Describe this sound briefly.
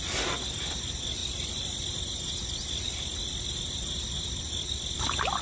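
Steady high-pitched chorus of crickets, with scattered small clicks and knocks.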